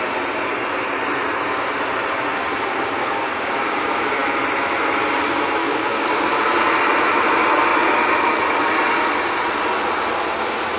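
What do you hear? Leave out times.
Boeing 737 airliner's twin jet engines at taxi power: a steady jet rush with a high whine.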